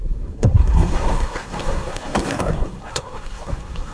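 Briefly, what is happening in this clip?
Wind buffeting the microphone and chop on a small aluminium fishing boat, with repeated knocks and thumps of gear against the hull as a fish is brought alongside.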